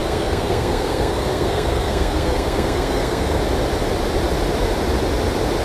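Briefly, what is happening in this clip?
Waterfall running: a steady rush of falling water.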